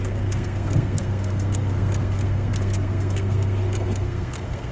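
Inside a parked car, a steady low hum with scattered light clinks and rattles like jangling keys. The hum stops about four and a half seconds in.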